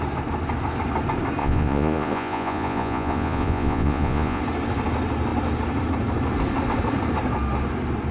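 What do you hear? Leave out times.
Shantui crawler bulldozer working: its diesel engine runs steadily under load while the steel tracks clatter.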